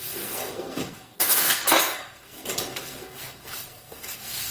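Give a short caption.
A spoon scraping and scooping mayonnaise out of a jar, with the jar handled and knocked against the countertop.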